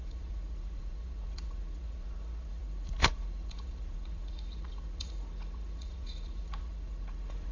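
Hands working the small boiler fittings of a model steam traction engine: a few faint taps and one sharp click about two and a half seconds in, over a steady low hum.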